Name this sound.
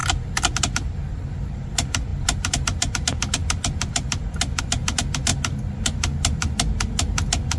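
button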